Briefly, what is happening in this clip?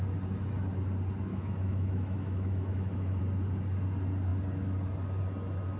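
Light aircraft's engine droning steadily inside the cabin.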